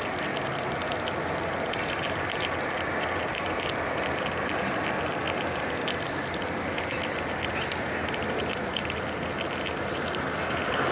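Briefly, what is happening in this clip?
A small animal feeding on nuts at a window feeder: a fast, irregular scatter of faint clicks and scratches over a low steady hum.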